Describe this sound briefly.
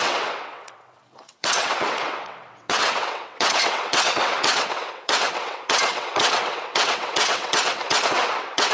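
Semi-automatic pistol fired in a long string of about thirty shots, each trailing off in a short echo.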